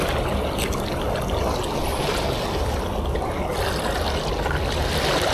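Sea water washing and lapping at the shore, a steady noise over a low rumble, with one light knock about one and a half seconds in.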